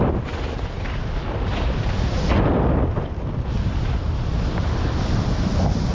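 Wind buffeting a GoPro's microphone as it moves at skiing speed, a steady low rumble. Over it come a few brief swishes of ski edges carving through snow on the turns.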